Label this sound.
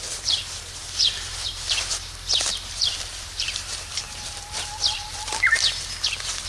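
bird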